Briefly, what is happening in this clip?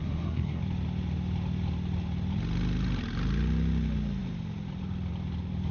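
Two cars idling at a drag-strip start line, a Chevrolet Corvette C7 Stingray's V8 and a Porsche 911, with a steady low engine note.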